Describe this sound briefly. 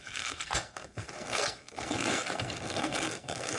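Inflated latex modelling balloons (a geo and 260s) rubbing, squeaking and crinkling against each other as they are twisted and tied by hand. A few sharp snaps come through.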